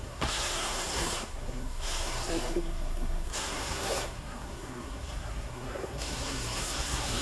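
Wide flat brush dragged across wet oil paint on a canvas: a run of about five scratchy swishing strokes, each under a second, with short pauses between them.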